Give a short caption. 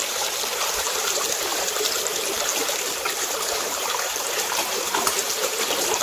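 Shallow rocky stream trickling steadily over stones, with a few short, sharp sounds.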